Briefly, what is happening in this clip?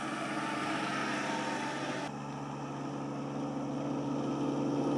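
Yanmar SC2450 compact tractor's diesel engine running steadily as it plows snow, growing louder as the tractor drives closer.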